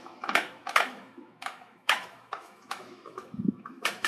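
Fingers and nails handling a small cold-porcelain clay doll as a glued arm is pressed onto its body: a handful of short, sharp clicks and taps at irregular intervals.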